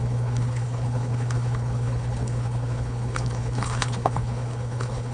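Steady low electrical hum in the recording, with a few faint clicks and taps about three and a half seconds in; the sound cuts off abruptly just before the end.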